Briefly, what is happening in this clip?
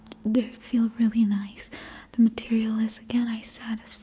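Only speech: a woman whispering close to the microphone in short phrases.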